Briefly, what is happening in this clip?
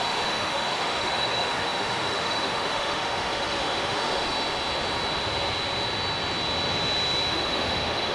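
Jet engines of a Boeing 787 at takeoff power during its takeoff roll: steady, loud jet noise with a high, steady whine on top.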